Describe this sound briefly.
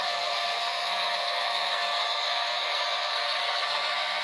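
HO-scale model diesel locomotives running past on the track, a Bachmann GP7 leading: a steady mechanical whir and rattle with a constant whine.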